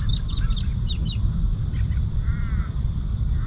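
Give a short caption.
Birds calling.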